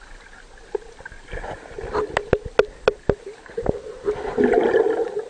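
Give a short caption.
Water gurgling and sloshing, heard muffled through a camera held underwater, with many scattered sharp clicks and knocks.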